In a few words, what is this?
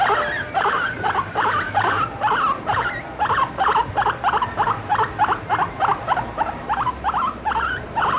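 guinea pig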